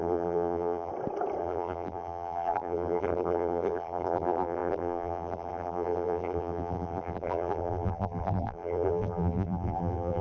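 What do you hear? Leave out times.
Muffled underwater sound picked up by a submerged camera.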